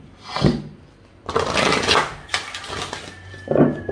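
A deck of oracle cards being shuffled by hand. A sharp tap at the start is followed by short bursts of riffling cards, the longest lasting about a second from around 1.3 s in.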